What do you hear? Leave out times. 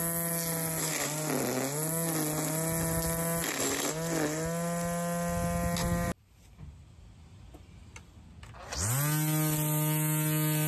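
Hart 40V cordless string trimmer's electric motor whining at speed, its pitch sagging and recovering several times as the line bogs down while cutting.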